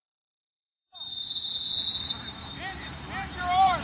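A single shrill whistle blast, steady and about a second long, that starts after a moment of silence and cuts off sharply. Voices calling out follow.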